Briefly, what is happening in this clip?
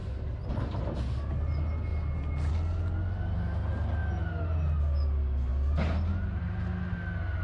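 Road vehicle noise under a steady low rumble, with a whine that rises and falls in pitch several times and a few sharp knocks.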